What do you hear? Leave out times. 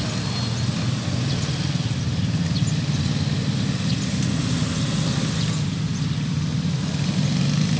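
Motorcycles and other road traffic riding over a railway level crossing: a steady low engine hum.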